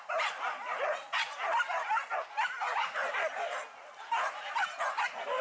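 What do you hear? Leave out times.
A pack of boar-hunting dogs barking and yelping without a break, many short calls overlapping.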